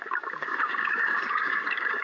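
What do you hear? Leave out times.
Scuba regulator breathing heard underwater.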